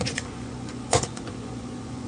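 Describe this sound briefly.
Keys on a white MacBook's built-in keyboard pressed one at a time, slowly and with uneven gaps, as console commands are typed out. A faint steady hum runs underneath.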